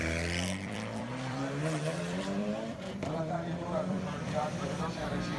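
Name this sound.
rally car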